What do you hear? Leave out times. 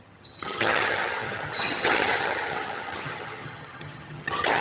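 Squash rally.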